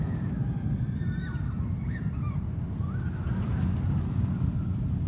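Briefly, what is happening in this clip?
Vekoma Suspended Looping Coaster train running through its track overhead: a loud, steady rumble, with high cries rising and falling over it throughout.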